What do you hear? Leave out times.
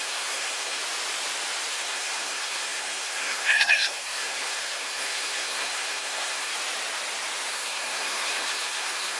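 Steady rushing of a river rapid's whitewater at about 2000 cfs.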